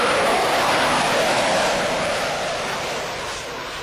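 Jet engine roar: a rushing noise that starts abruptly and fades away steadily over a few seconds.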